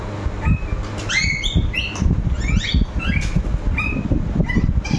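A young parakeet chirping: a rapid string of short, high, squeaky calls, several a second, starting about a second in.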